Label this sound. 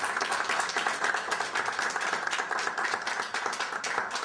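applause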